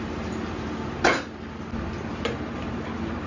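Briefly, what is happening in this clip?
Steady roar of a gas range, with light clicks of a metal spoon against the frying pan as an omelet is shaped.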